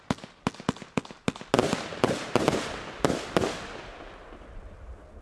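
Aerial fireworks going off: a quick run of sharp bangs in the first second and a half, then several louder, fuller bursts that die away over the last couple of seconds.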